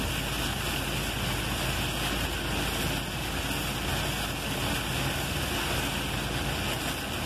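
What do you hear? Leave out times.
Inside a truck cab driving through heavy rain: the engine's steady low drone under a constant hiss of rain and tyre spray on the wet highway.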